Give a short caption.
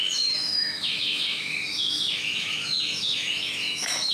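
Small birds chirping and singing busily in quick, high twittering phrases.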